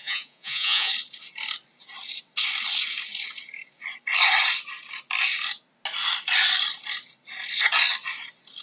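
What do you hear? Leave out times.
Jaguar giving its sawing call.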